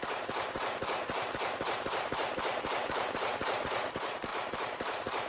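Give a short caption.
A long hand-held string of firecrackers going off: a fast, unbroken crackle of sharp bangs that starts abruptly and keeps going.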